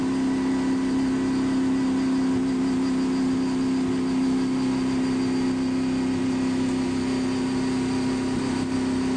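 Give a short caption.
Race car engine running hard under way, heard from inside the stripped-out cabin.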